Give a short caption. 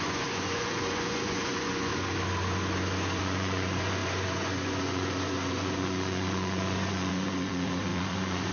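Kubota rice combine harvester's diesel engine running steadily.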